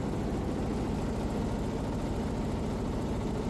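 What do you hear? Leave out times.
Multi-head computerized embroidery machine running, its heads stitching with a steady mechanical hum.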